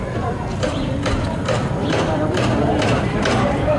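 Footsteps at a steady walking pace, about two a second, growing louder toward the end, with voices talking faintly in the background.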